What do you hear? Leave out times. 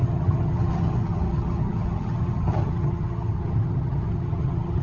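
Steady low hum inside a double-deck sleeper train car.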